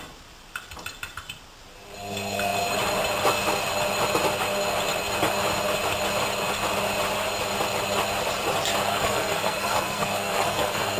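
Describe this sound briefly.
Front-loading washing machine tumbling a load.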